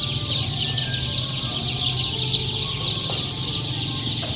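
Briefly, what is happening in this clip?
A large crowd of baby chicks peeping all at once.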